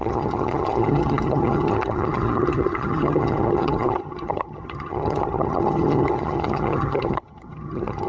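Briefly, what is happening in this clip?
Underwater sound on a coral reef: a steady muffled rumble and hum, scattered with sharp clicks and crackles.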